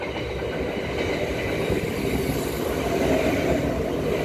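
Four-car Transperth A-series electric multiple unit running express through a station without stopping. The rush of wheels on rails with a motor hum builds over the first couple of seconds as it nears, then holds loud as the cars pass.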